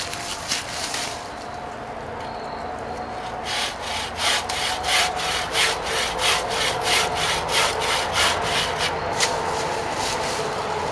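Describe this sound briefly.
Wooden-framed bucksaw with a 24-inch dry-wood blade cutting through a dry hardwood branch.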